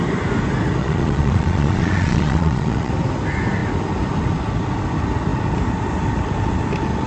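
Motorbike engine running while riding, with heavy wind rumble on the microphone. A crow caws briefly a couple of times partway through.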